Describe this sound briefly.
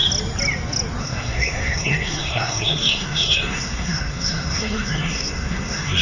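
Outdoor ambience of insects trilling steadily in a fast, even pulse, with many short, high bird chirps and twitters scattered over it, and a low rumble underneath.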